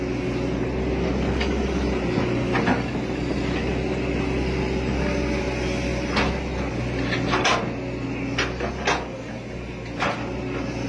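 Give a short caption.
Excavator's diesel engine running steadily, heard from the operator's cab, with scattered sharp clanks and knocks from the bucket and boom as it digs into the mud.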